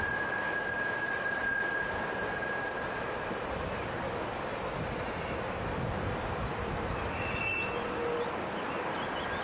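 Rhaetian Railway metre-gauge electric passenger train rolling round a tight curve, its wheels squealing in thin, steady high tones over the rumble of the wheels on the rails.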